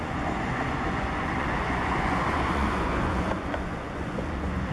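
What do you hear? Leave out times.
Road traffic noise on a city street.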